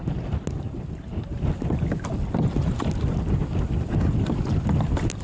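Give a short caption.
Wind buffeting the microphone in a steady low rumble, with irregular knocks and splashes of water against the kayaks rocking in the waves.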